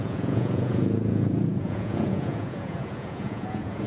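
Steady rumble of a moving vehicle, with no sharp events.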